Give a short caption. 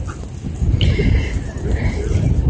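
Two dogs, a Siberian husky and a red short-coated dog, playing together, with faint whines and yips at intervals.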